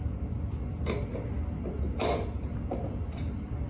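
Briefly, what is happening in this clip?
A few sharp clicks and knocks of a hand screwdriver working on a screw in the wooden miter fence of a shooting board.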